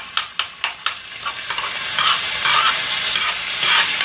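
Butter-and-garlic sweet chili sauce being stirred in a hot frying pan. A quick run of sharp clicks of the utensil against the pan comes first, then scraping strokes over a sizzle that grows louder.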